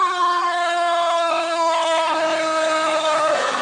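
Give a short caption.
Fire engine siren wailing.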